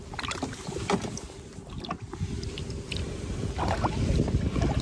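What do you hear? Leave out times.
River water sloshing and splashing around a hand and a walleye held in the current beside the boat's side to revive the fish. Two sharp knocks sound.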